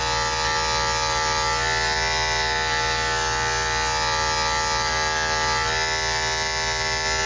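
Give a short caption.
Corded electric dog grooming clippers fitted with a #40 blade, running with a steady buzz while shaving a dog's coat.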